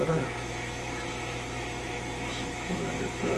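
Steady mains hum from a vintage Admiral 24C16 tube television switched on and warming up.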